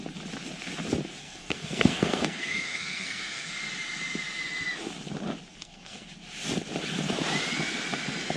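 Air hissing into an Alpacka Mule packraft through its valve as the inflation bag is squeezed, twice, each push lasting two to three seconds and carrying a thin steady whistle. Crinkling of the bag's fabric comes between the pushes as it is filled again.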